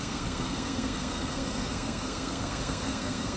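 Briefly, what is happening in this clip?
Repeated owl calls in a dark forest at night, along with faint high chirps.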